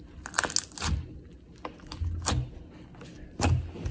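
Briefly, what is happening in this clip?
Translucent pink slime being stretched, pressed and folded by hand, giving off irregular crackles and pops as air pockets in it burst.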